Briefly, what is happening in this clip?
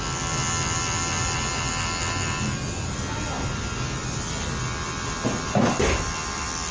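Electric hair clippers running steadily with a buzz while cutting hair. A few sharp knocks cut through it.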